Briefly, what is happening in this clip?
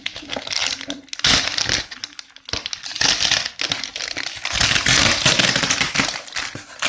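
Plastic packing material crinkling and rustling as hands pull it out of a cardboard box, in several loud spells.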